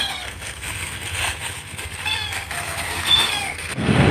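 A cat meowing three times, high calls that fall in pitch, spaced about a second apart. Near the end, steady street traffic noise comes in.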